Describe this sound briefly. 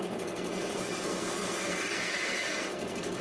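Wood lathe running with a steady motor hum while a turning gouge cuts the spinning wooden spindle.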